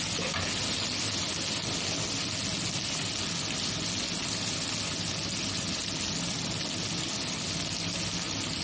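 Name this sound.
frying food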